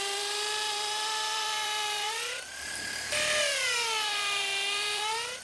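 Electric drill boring into a wooden post with a spade bit: a steady motor whine that sinks in pitch while the bit is cutting and climbs again as it eases off. It breaks off about two and a half seconds in and starts up again at a higher pitch a moment later.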